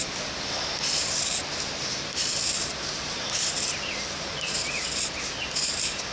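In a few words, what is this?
scissors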